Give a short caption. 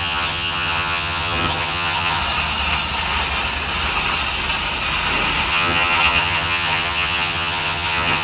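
Steady loud hiss of steam from a steam-heated stainless cooking kettle of boiling water, over a low hum.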